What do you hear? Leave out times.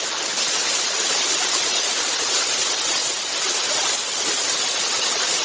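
Small waterfall pouring over granite boulders right at the microphone: a steady, heavy rush of falling water and spray.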